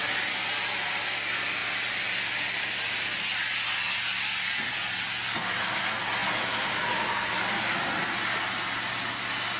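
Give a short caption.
A TM13G cleaning machine's engine runs steadily.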